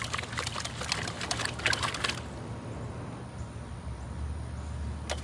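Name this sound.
water splashing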